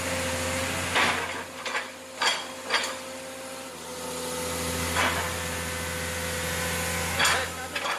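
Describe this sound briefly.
Komatsu PC130 excavator's diesel engine running.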